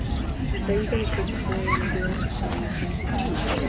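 Low murmur of people talking in the background, with a short rising chirp about two seconds in and a cluster of faint clicks near the end.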